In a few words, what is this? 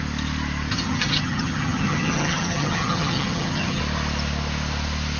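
engine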